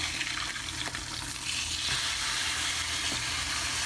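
Dried split round scad (daing na galunggong) sizzling in hot oil in a pan; the sizzle grows louder about one and a half seconds in. A wooden spatula and metal turner knock lightly against the pan a couple of times. The fish still has ice on it from the freezer.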